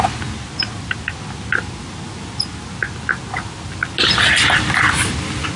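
Near-quiet room with a few faint scattered taps, then a soft rustle of a hardcover picture book and hands being moved about three and a half seconds in.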